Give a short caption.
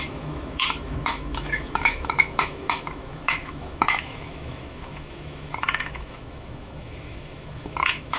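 Light clinks and taps of kitchenware as a glass bowl of condensed milk is tipped and worked over a plastic blender beaker. There is a scatter of sharp clicks, a pause.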